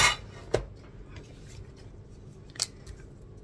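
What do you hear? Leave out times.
Paper and craft supplies handled on a cutting mat.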